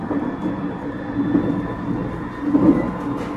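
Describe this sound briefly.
JR East 701 series 1000 subseries electric multiple unit running on the rails: a steady rumble with faint whining tones, and a few sharp clicks.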